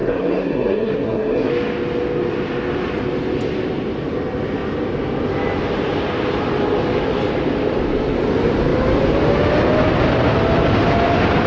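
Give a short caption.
Boeing 787-9's Rolls-Royce Trent 1000 turbofan engines whining at taxi power as the airliner rolls past on the ground.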